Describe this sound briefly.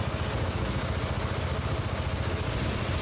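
Engine of a small boat running steadily under way: a low drone with a fast, even pulse.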